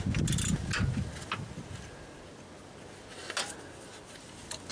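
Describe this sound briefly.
Hand tools clicking and clinking on metal as the coolant pump bolts are undone.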